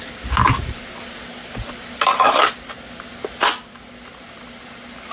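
Kydex holster and plastic gun mold handled on a cutting mat: a knock at the start and another about half a second in, a short clattering scrape about two and a half seconds in, and one sharp click about three and a half seconds in as the mold is fitted into the holster.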